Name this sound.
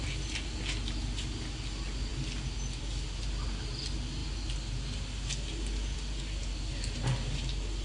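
animal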